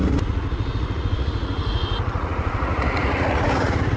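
Bajaj Pulsar 220F's single-cylinder engine heard from the rider's seat: a loud steady note drops off sharply about half a second in as the throttle is closed, and the engine then runs on at low revs with an even beat while the bike slows and turns.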